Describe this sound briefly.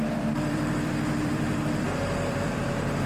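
Case IH Magnum 340 tractor's diesel engine running as the tractor drives in.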